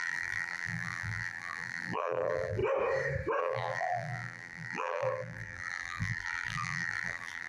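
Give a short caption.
Street dogs barking at a gray langur in short clusters of sharp barks with pauses between, over a steady high-pitched hum.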